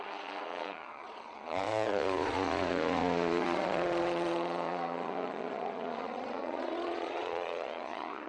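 Aerobatic propeller plane's engine running loud, getting suddenly much louder about one and a half seconds in; its pitch then drops and climbs again.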